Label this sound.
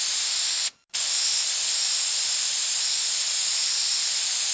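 aerosol spray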